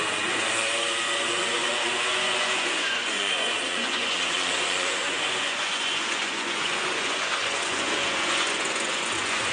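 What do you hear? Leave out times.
Motorcycle engines revving as riders circle the vertical wooden wall of a well-of-death drum, the engine note rising and falling over and over.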